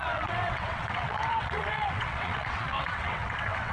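Scattered distant shouts and calls of players and spectators across an open soccer field, short and overlapping, over a steady low wind rumble on the microphone.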